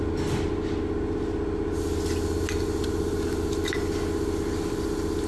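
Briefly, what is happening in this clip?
Steady low machine hum with several held pitches, like a running engine or motor.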